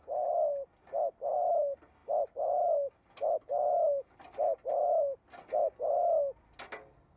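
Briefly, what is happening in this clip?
Spotted dove cooing.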